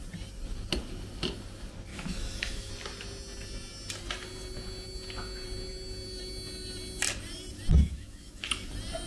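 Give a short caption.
Small mechanical sounds from a 1/64-scale micro RC crawler on a wooden tabletop.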